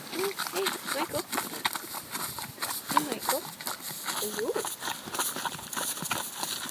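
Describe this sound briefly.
Two horses licking a salt block: a steady run of small wet clicks and smacks from their tongues and lips working the block.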